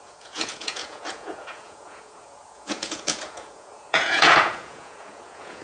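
Hands placing chicory leaves on a pie: light rustles and clicks in three short clusters, the sharpest clatter about four and a half seconds in.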